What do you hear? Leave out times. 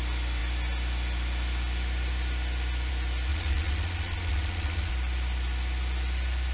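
Nissan Pulsar N13's four-cylinder engine idling steadily just after start-up, its exhaust now running quieter with the leaking joint replaced by a new extension piece.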